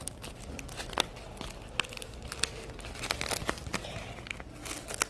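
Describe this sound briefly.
Paper and clear packing tape crinkling and crackling as hands squeeze and turn a taped paper squishy: many small, sharp, irregular crackles, faint throughout.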